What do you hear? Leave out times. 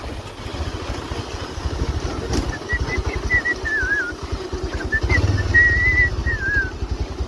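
Motorcycle engine running with a fast, even low pulse under wind noise on the microphone.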